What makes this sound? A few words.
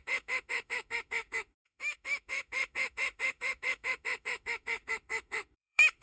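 duck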